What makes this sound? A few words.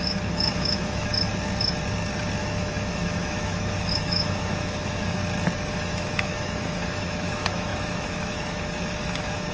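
cricket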